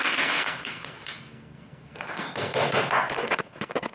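Plastic bucket lid pried open, the plastic creaking and crackling with sharp snaps for about two seconds. Then a quick run of sharp taps and rustles as a lump of the clay-like kaolin and alumina mix is pressed and worked on a wooden board.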